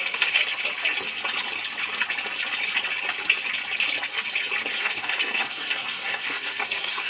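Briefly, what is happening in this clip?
Water in a fish-rearing tank splashing and rushing steadily, a constant hiss of running water with no break.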